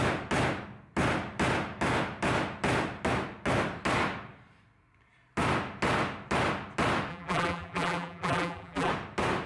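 A mallet striking a metal sleeve again and again, driving it into the rubber mounting bushing of a power steering rack. The blows come at about three a second, stop for about a second roughly three and a half seconds in, then resume.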